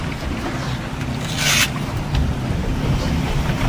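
Boat's outboard engines idling with a steady low hum, with wind and water around the hull. A short burst of hiss comes about one and a half seconds in.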